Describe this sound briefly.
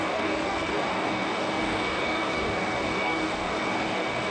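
Steady flight-deck noise of a Fokker 100 airliner in flight.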